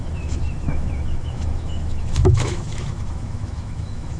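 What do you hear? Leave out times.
Handling noise in a small aluminum jon boat as a fish is released over the side: a low rumble with scattered knocks and clunks against the hull.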